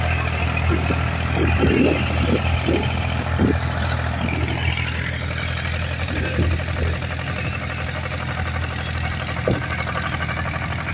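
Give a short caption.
Engines of small homemade mini tractors running steadily as they pull ploughs through stubble.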